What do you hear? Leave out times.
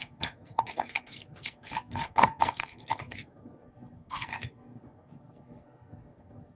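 Metal spoon scooping and scraping wet iodized salt out of a plastic tub and tapping it onto a stone plate: short bursts of gritty scraping and quick clicks, with pauses between them.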